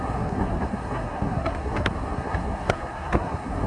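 Wind buffeting the microphone: a steady low rumble with scattered sharp clicks about once a second.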